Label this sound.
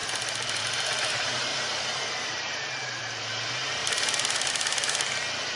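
car engine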